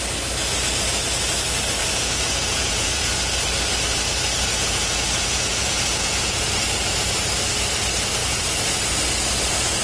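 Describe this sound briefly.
Large CNC machine rough-cutting a cast steel ring: a steady machining noise of low hum and high hiss.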